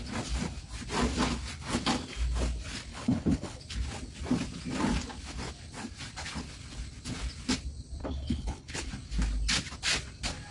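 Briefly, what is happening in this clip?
Short broom sweeping dry husks across a bare concrete floor in irregular scratchy strokes.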